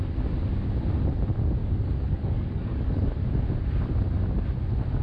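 Steady wind rumble on the microphone over rushing, churning river water from a fast-moving inflatable boat.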